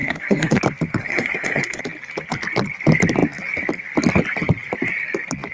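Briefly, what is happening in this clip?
A steady chorus of frogs calling, mixed with dense crackling throughout.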